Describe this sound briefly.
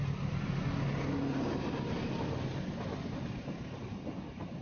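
Empty cement freight train passing at close range.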